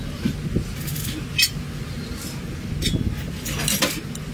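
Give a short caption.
Scattered light metallic clinks and knocks, as of metal parts or tools being handled, over a steady low hum.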